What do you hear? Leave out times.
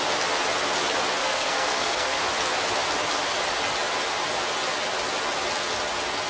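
Waterfall.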